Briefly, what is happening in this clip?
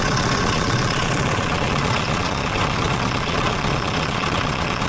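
Mk1 VW Rabbit's turbocharged 1.6 diesel four-cylinder idling steadily at about 1,030 rpm.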